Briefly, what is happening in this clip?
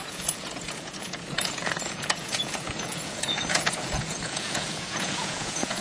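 Team of two Percheron draft horses walking on dry dirt, their hooves making irregular clip-clop beats among the clatter of harness and a steel-wheeled forecart, with a drag made of old tyres scraping over the ground.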